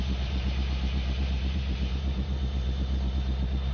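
Norfolk Southern diesel-electric locomotives' engines running, a steady low rumble with an even throb.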